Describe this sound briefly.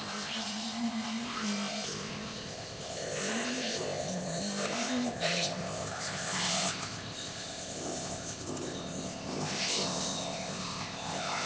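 Small youth dirt bike engine revving up and down, its pitch rising and falling again and again as the throttle is worked.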